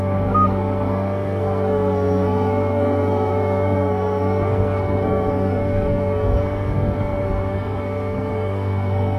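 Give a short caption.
Loader tractor engine running steadily while the tractor backs away with a full bucket.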